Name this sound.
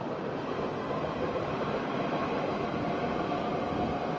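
vehicle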